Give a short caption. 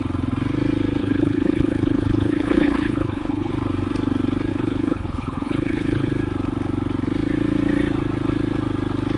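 KTM 500 EXC single-cylinder four-stroke enduro engine under way on a trail, its note rising and falling with the throttle, with a few sharp surges and several knocks from the bike.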